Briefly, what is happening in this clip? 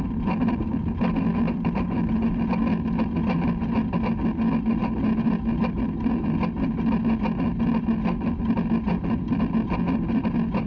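LMS Black 5 steam locomotive running along the line, heard from its front buffer beam: a steady, loud rumble and rattle of wheels on rail.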